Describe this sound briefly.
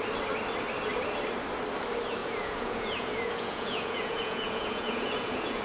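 A honeybee colony buzzing on the open frames of a hive: a steady, even hum throughout. A few light knocks and brief high chirps sound over it.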